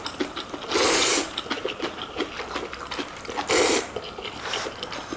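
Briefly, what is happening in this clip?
Two people slurping Shin Ramyun instant noodles.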